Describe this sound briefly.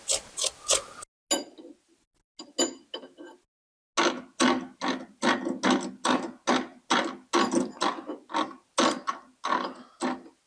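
Three-jaw lathe chuck being turned with a chuck key while its jaws are changed.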